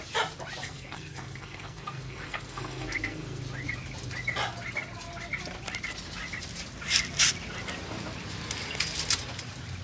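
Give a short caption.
Young chicks cheeping and clucking in short scattered calls.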